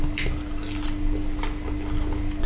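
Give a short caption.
A person chewing soft chip-shop chips close to the microphone: soft wet mouth sounds with a few sharp clicks here and there. A faint steady hum runs underneath.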